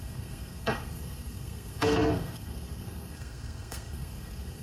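Spice containers handled at a kitchen cabinet: a light knock, then a louder knock with a short ring about two seconds in. Near the end comes a sharp plastic click as the lid of a spice container is snapped open.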